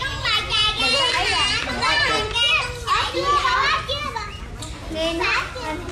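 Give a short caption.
Small children shouting and squealing excitedly in play.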